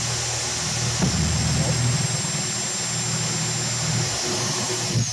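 Electric hand drill boring through a PVC pipe with a twist bit: a loud, steady high motor whine over the noise of the bit cutting plastic, which winds down in pitch and stops near the end.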